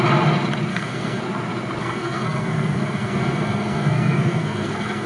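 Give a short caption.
Television soundtrack played through a rear-projection TV's speakers: a vehicle engine idling as a steady low rumble.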